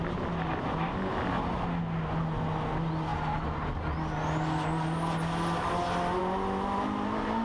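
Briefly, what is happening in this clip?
Audi TT race car's engine heard from inside the cockpit, pulling hard and rising in pitch with sudden drops at gearchanges, easing off and picking up again through the corners. A high whine climbs and falls along with the revs.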